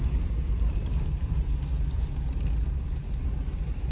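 Steady low rumble of a car's engine and tyres heard from inside the cabin while driving along an unpaved lane, with a few faint clicks in the middle.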